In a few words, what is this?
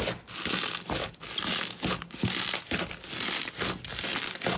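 slime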